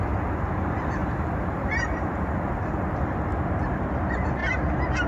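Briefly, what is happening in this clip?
A large flock of geese calling high overhead.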